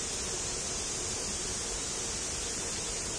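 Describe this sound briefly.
Paint spray gun on an industrial painting robot's arm hissing steadily as it sprays paint onto an electric motor, with a faint steady hum underneath.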